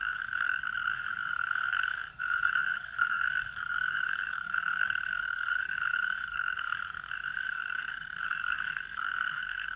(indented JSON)
{
  "title": "Frogs near Babenhausen, Deutschland - Noisy Frogs in a spring evening in a big puddle",
  "date": "2013-05-04 21:19:00",
  "description": "Recorded with a Zoom H2n during a stroll trough the fields and woods near Babenhausen - a sunny Saturday evening after a cold and rainy day. Next to the town so much nature - so amazing, we love this place!",
  "latitude": "49.96",
  "longitude": "8.93",
  "altitude": "128",
  "timezone": "Europe/Berlin"
}